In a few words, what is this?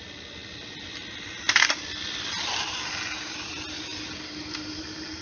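RC car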